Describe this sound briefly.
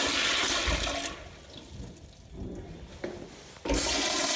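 Commercial flushometer toilet flushing.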